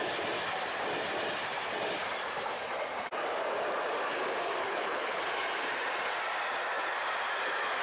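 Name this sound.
passenger train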